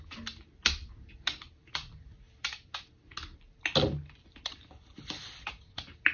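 A brayer rolled back and forth to spread paint over a gel printing plate, making a string of irregular light clicks and taps, with a brief sticky hiss about five seconds in.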